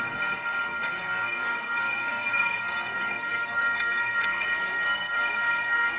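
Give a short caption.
Railroad grade-crossing signal bells ringing on and on with a steady, unbroken ring.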